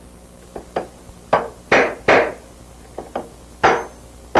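Ball-peen hammer striking a socket set into the end of a tube, flaring the tube end: a run of about nine sharp metallic knocks at an uneven pace, a few light taps among five hard blows.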